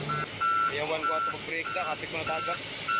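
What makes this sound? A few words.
excavator alarm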